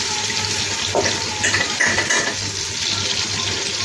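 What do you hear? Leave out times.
Sliced onions sizzling in hot mustard oil in a large aluminium pot, being fried until they turn red-brown, with a wooden spatula scraping through them.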